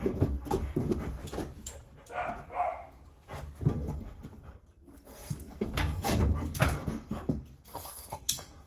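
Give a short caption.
French Bulldog, a flat-faced dog, breathing noisily and whining as he wriggles and jumps up against the groomer, with a few sharp knocks against the steel tub.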